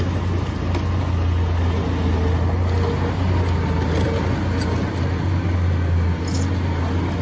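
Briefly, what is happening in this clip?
Bobcat T595 compact track loader's 74 hp Doosan diesel engine running steadily as the machine drives on its rubber tracks.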